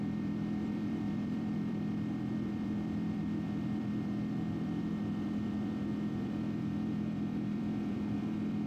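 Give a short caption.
Steady in-cabin drone of a Boeing 777-200 climbing after takeoff: the jet engines' low hum with several steady tones over an even rush of noise, unchanging throughout.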